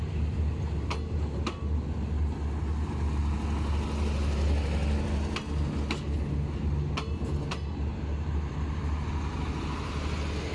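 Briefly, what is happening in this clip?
Diesel train engine running with a steady low drone, with scattered sharp metallic clicks and knocks over it.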